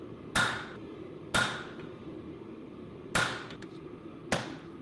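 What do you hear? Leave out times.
Blacksmith's hammer striking a red-hot O1 tool-steel knife blank laid over a hardy tool on the anvil, forging a groove into it.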